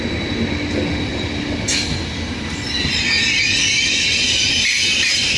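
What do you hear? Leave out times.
Intercity passenger coaches rolling slowly past with a low rumble of wheels on rail.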